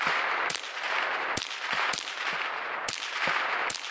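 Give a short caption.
Rifle shots fired one at a time at an uneven pace, several dozen in all. A hissing rush swells and fades under some stretches of the shooting.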